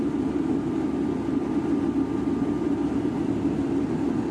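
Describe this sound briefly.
Tractor-driven mobile rice mill running steadily: the tractor's engine drives the huller and double polisher through belts and pulleys. A constant, unbroken machine drone with a faint steady high whine.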